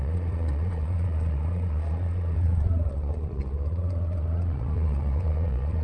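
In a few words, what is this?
motorcycle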